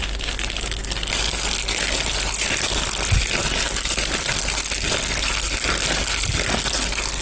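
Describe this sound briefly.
A plastic bag worn as a glove crinkling and rustling continuously and irregularly as a hand kneads wet ground meat with vinegar marinade in a plastic bowl.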